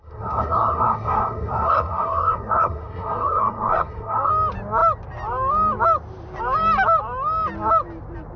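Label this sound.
geese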